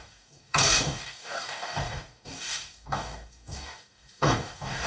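A wooden spoon stirring and scraping thick cereal risotto in a frying pan, with irregular knocks of spoon against pan; the loudest is a sharp knock about half a second in, with another about four seconds in.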